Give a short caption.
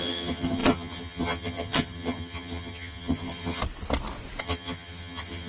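Plastic centre-console trim being pressed and clipped into place: a string of sharp clicks and snaps.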